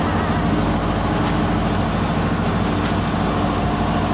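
Mitsubishi 6D15 six-cylinder diesel engine running steadily and loudly with its newly refitted, recalibrated injection pump, with a few faint clicks over it.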